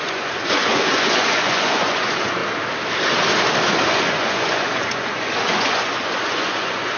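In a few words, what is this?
ocean waves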